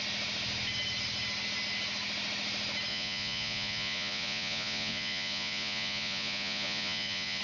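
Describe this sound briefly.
Sawmill band saw running steadily with a constant hum, its blade resawing kenanga wood boards fed along the fence.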